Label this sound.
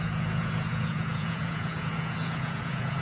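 vehicle engine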